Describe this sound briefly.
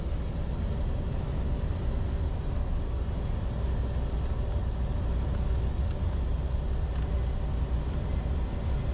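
Volvo FH 460 truck's 13-litre six-cylinder diesel and road noise while driving, a steady low drone.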